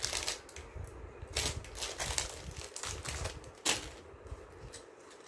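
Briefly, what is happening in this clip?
Handling noise of jewellery and its packaging on a table.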